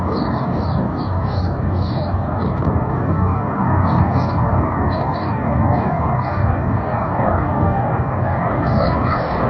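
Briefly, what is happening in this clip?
Distant diesel locomotives running with a steady low drone under a wash of yard and outdoor noise. High, short chirps come in runs throughout.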